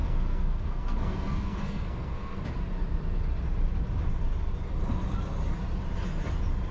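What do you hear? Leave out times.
Heavy lorry's diesel engine running at low speed, heard from inside the cab as a steady low rumble while the truck creeps forward.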